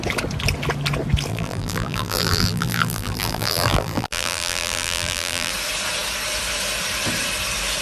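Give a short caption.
Pug splashing and pawing in a stainless steel water bowl.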